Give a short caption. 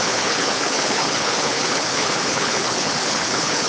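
Steady rain falling on wet pavement.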